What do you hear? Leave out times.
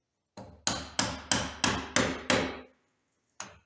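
Hammer blows on a chisel cutting into wood, in about eight runs of three to six quick, sharp strikes each, with short pauses between the runs.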